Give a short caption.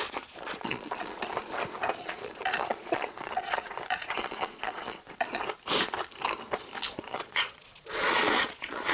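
Close-miked eating of japchae (sweet-potato glass noodles).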